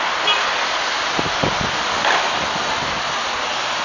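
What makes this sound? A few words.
outdoor ambience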